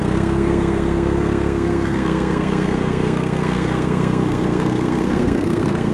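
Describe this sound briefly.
Built mini bike's small engine running hard at high revs under racing load.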